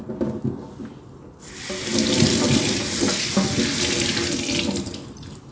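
Kitchen tap running into a stainless steel sink as yardlong beans are rinsed under it by hand. The water comes on just under one and a half seconds in, splashing over the beans, and fades out about five seconds in, followed by a single sharp knock near the end.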